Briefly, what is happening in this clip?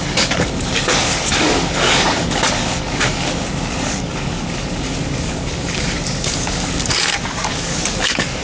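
Irregular knocks, thuds and scuffing as sacks are shifted and stacked on a basement floor.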